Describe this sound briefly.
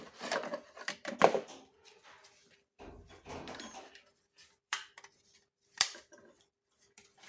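Plastic clicks, knocks and rustling as a modular switchboard's white front cover plate is handled and pressed onto the board.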